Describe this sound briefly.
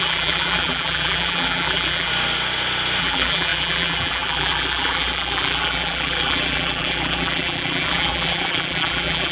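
Generator engine, a 9 HP Briggs & Stratton Vanguard overhead-valve engine, running steadily at constant speed.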